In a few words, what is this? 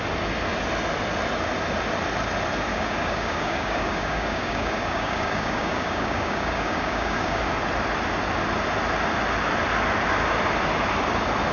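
diesel locomotive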